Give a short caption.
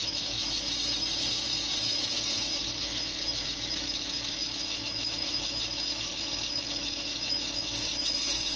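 Small belt-driven metal lathe running steadily under its electric motor, a constant high whine over a lower hum.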